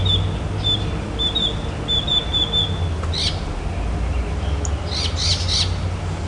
Kendale Lakes, FL, USA - Morining Seranade
Clear bright morning
Residential area
Mockingbirds